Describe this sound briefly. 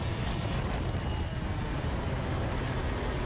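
Rotax Max DD2 kart's 125cc two-stroke single-cylinder engine running at racing speed, heard from on board the kart with heavy low rumble.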